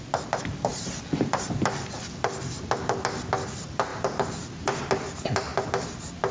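Writing on a board: an irregular run of sharp taps and light scrapes, several a second, as letters are put down stroke by stroke.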